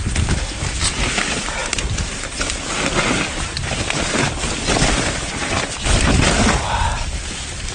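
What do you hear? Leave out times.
Mountain bike ridden fast down a rough forest dirt trail: steady tyre noise on dirt with the bike rattling and knocking over bumps.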